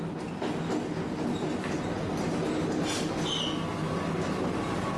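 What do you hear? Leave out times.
Heavy metalworking machine running with a loud steady drone and rattle, broken by a few sharp clanks.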